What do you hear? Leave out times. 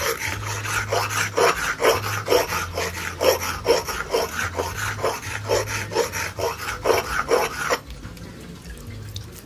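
Steel axe bit being honed by hand on a wet flat sharpening stone: quick, even back-and-forth scraping strokes with a brief pause.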